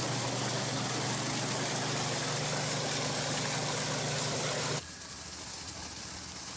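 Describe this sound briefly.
Water tender truck's engine and pump running steadily while water gushes from its discharge pipe into a portable fold-a-tank.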